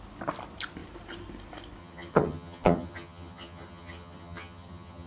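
Close-miked drinking from a mug: a few small wet mouth clicks, then two loud swallows about half a second apart, roughly halfway through.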